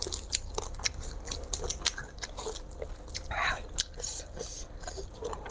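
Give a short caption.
Close-up eating sounds: chewing and biting into crispy fried tilapia with rice, with scattered sharp crunches.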